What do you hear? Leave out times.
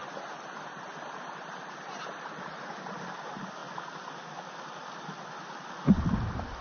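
Steady rush of flowing river water.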